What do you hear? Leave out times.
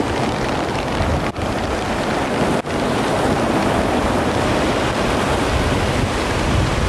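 Swollen, muddy river in flood after heavy rain, rushing steadily over riffles in a continuous wash of turbulent water. Wind buffets the microphone with a gusty low rumble.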